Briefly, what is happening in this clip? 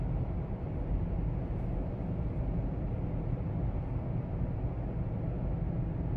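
Cabin noise of a 2018 Toyota 4Runner cruising at about 60 mph: a steady low rumble of road, tyre and engine noise, the tyres being BFGoodrich KO2 all-terrains.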